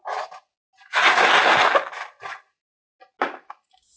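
Latex balloon squeaking in a rapid stutter as fingers rub it, then a single sharp snip about three seconds in as scissors cut near the balloon's neck, followed by a steady hiss of air escaping from the snipped balloon near the end.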